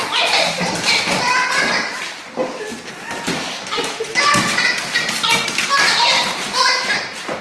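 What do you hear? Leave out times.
A rubber squeaky dog toy being squeezed over and over in quick runs of high squeaks, with short pauses between the runs.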